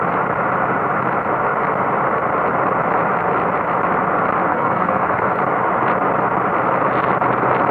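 Boeing 737-800 flight-deck noise: a steady rushing of engine and airflow noise with no distinct tones, heard from inside the cockpit.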